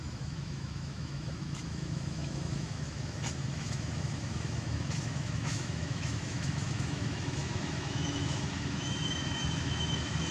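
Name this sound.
engine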